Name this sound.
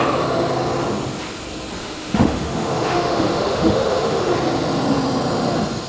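CNC router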